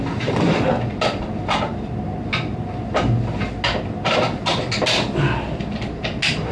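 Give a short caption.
A string of irregular clicks and knocks from small objects being handled.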